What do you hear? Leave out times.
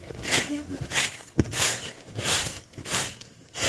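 Short hand broom sweeping bare, damp earth in a steady rhythm.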